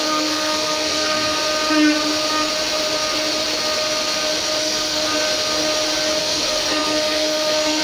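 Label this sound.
CNC router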